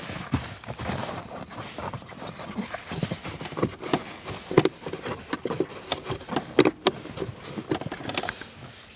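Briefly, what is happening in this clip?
A new carbon cabin air filter being handled and slid into its plastic housing.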